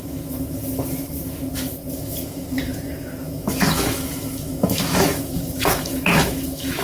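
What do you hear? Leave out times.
Wooden spatula stirring fried rice in a non-stick frying pan: soft, scattered scrapes and clicks against the pan, over a faint steady low hum.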